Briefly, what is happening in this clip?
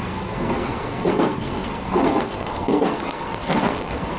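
An Odakyu commuter train running along the line, heard from inside the driver's cab.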